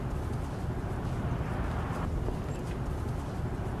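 Steady outdoor background rumble with a few faint clicks.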